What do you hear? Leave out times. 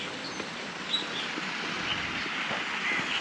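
Small birds chirping, many short high calls scattered over a steady outdoor hiss.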